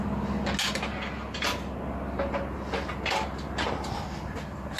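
Wooden log blank being set into a Jawhorse clamp stand and clamped, giving about five sharp knocks and clacks of wood and metal, the loudest near the end. A steady low hum runs underneath.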